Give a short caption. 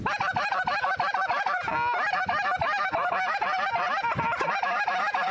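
A flock of geese honking, many birds calling over each other in a dense, continuous chorus.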